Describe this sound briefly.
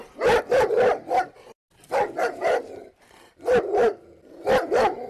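A dog barking over and over in quick runs of several barks, with short lulls between the runs.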